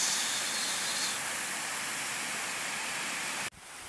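Water pouring over a low concrete weir: a steady rushing hiss that cuts off suddenly near the end, leaving a quieter outdoor background.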